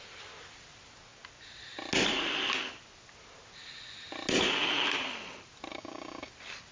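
Pistol-shaped butane jet torch lighter fired twice. Each time gas hisses, the igniter gives a sharp click, and the jet flame hisses for about a second before cutting off. A short buzz follows near the end.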